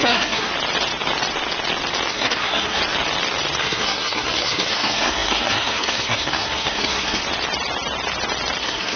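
Heavy rain falling steadily: a dense, even hiss with scattered sharp ticks of close drops.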